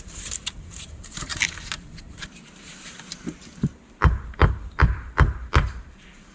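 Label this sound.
digging tool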